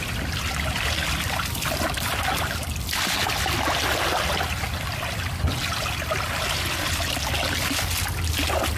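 Shallow muddy stream water trickling and splashing as a woven bamboo basket is scooped through it by hand, with a few sharper splashes, the loudest about two and a half seconds in and more near the end.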